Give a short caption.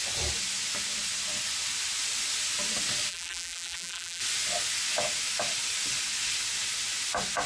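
Minced beef and red pepper strips sizzling steadily in a non-stick frying pan, stirred with a wooden spatula that knocks and scrapes against the pan now and then.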